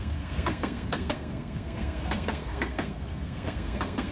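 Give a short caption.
Freight train's diesel locomotive blowing its horn in four blasts as it approaches a grade crossing.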